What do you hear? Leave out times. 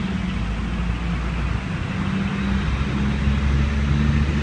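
Street traffic.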